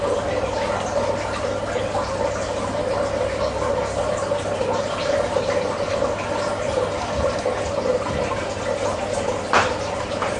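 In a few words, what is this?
aquarium water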